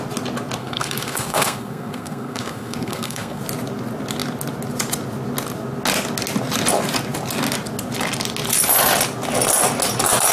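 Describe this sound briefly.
Plastic coin bag crinkling as it is unwrapped, with scattered clicks.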